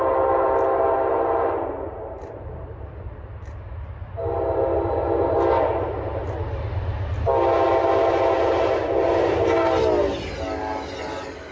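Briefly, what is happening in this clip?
Amtrak passenger train's locomotive air horn sounding three long blasts and a short one, growing louder as the train nears, over a low engine rumble.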